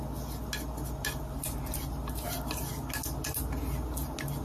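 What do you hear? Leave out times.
Wire whisk clicking lightly and irregularly against a stainless steel mixing bowl as the milky maja blanca mixture is stirred.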